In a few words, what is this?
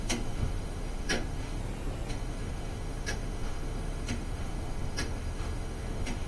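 clock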